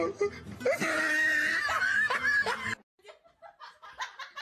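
High-pitched laughing with squealing rises and falls, cut off abruptly about three seconds in. Quieter quick, short sounds follow.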